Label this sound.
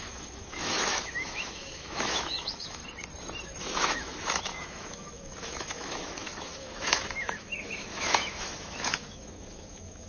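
footsteps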